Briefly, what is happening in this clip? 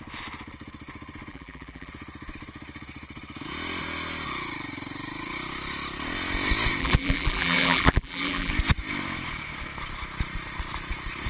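Motocross bike engine running steadily at low revs.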